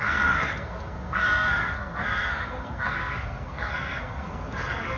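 Crow cawing over and over, a steady series of short harsh caws a little under a second apart.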